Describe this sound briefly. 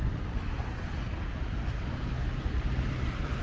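Street ambience of road traffic: a steady low rumble.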